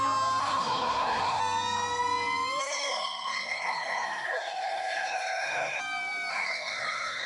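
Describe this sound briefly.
Fire engine mechanical sirens wound up and left to coast down.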